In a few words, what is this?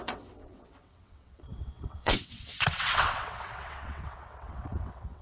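rifle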